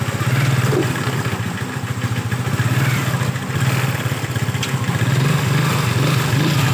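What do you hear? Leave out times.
Single-cylinder Rusi motorcycle engine, freshly swapped into a Motorstar Star-X, running on its first test, the engine speed rising and easing a few times. It runs quietly and smoothly.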